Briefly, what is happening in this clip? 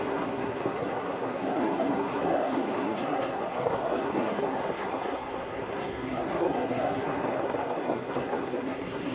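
Stainless-steel passenger carriages rolling past at speed: a steady rumble of wheels on rail with a few sharp clicks over rail joints.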